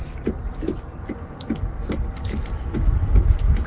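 Water dripping steadily into water, about two to three drops a second, each drop a short plink, over a low rumble that grows louder near the end.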